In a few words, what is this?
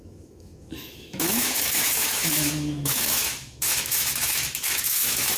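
aluminium foil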